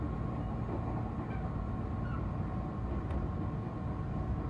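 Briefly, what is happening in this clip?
Meitetsu electric train running, heard from inside the driver's cab: a steady rumble of the wheels on the rails under a steady hum, with occasional faint clicks.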